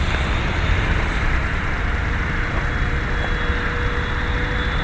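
Wind rumbling and hissing over the camera microphone, with the faint steady whine of a foamboard RC plane's Grayson Hobby 1500 Kv electric motor and 8x3 propeller flying overhead.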